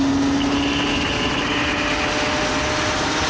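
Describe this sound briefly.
Comer 50cc single-cylinder two-stroke kart engine at racing revs, heard from the driver's seat over a steady rush of wind and road noise.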